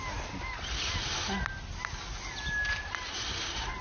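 Birds calling: three sharp clicks, the second about half a second after the first and the third about a second later, with a short clear whistled note between the second and third.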